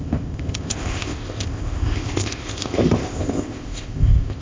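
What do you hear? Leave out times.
Hands handling a tautog and fishing gear in a kayak.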